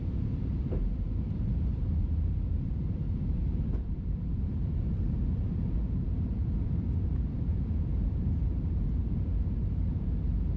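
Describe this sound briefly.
Steady low rumble inside the passenger cabin of an Airbus A320-family airliner on approach with its flaps extending: engine and airflow noise with a faint steady hum.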